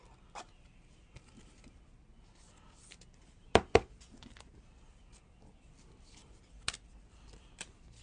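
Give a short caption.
Trading cards being handled and flipped through on a table: soft sliding and rustling.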